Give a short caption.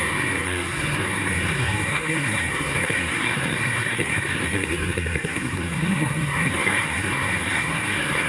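IMCA stock car's V8 engine heard from inside the cockpit at racing speed, rising and falling in pitch as the throttle goes on and off through the corners.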